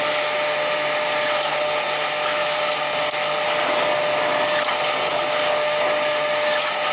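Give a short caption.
Benchtop drill press motor running steadily as it drills a small screw hole in a sheet-metal outlet cover plate, with occasional light ticks.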